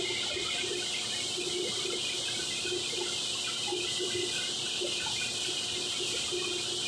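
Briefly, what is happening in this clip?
Steady hiss and hum of running factory machinery: an even high hiss over a constant low hum.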